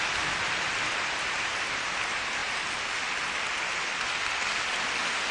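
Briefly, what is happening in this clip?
A concert audience applauding steadily.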